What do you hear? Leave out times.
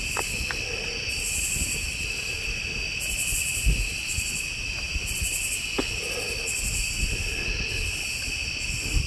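Night insect chorus: a steady high cricket trill with higher, pulsing insect calls on top, and a few faint ticks.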